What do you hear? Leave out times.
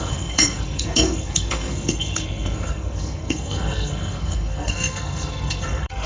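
Metal fork clinking and scraping against a plate while scooping pasta.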